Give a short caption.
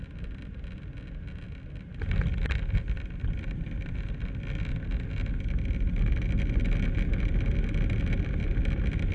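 Cabin noise of a Ryanair Boeing 737-800 on final approach heard at the window: a steady hum of engines and rushing air.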